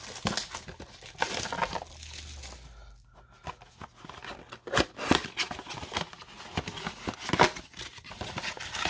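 Baseball-card blaster box being torn open: plastic wrap crinkling and cardboard and wrappers tearing in irregular rustles and rips. There is a brief lull about a third of the way in, and the sound stops just before the end.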